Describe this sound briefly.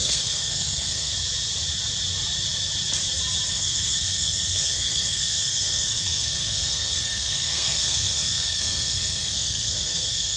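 Steady high-pitched drone of an insect chorus in forest trees.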